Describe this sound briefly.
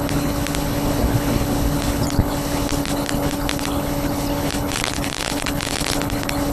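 Radio receiver output after the Rekowo transmitter has gone off air.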